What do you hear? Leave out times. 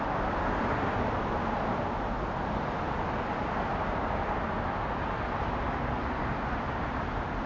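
Street traffic going by.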